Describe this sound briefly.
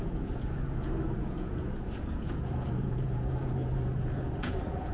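Busy street ambience under a steady low engine hum, with people's voices and a few sharp clicks.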